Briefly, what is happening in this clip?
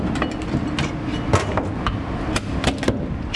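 Chinese cleaver chopping lobster on a thick plastic chopping block: about a dozen sharp, irregularly spaced chops over a steady background hum.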